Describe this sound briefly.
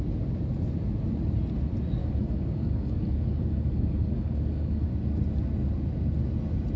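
Steady low roar inside the cabin of an Airbus A320neo on final approach: engine and airflow noise heard from a window seat.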